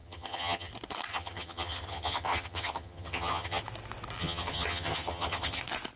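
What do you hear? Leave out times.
2016-17 O-Pee-Chee hockey card pack wrappers being torn open and crinkled by hand, a steady string of irregular crackling tears and rustles as the cards are pulled out and handled.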